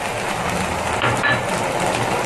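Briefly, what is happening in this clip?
A cornflour-thickened sauce sizzling in a hot kadai over fried spring onion and capsicum, stirred with a wooden spatula.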